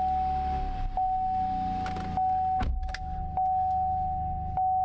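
Chevy Colorado pickup engine started and running, a steady low rumble with a loud knock about two and a half seconds in. Over it a steady high tone with a soft tick about every second.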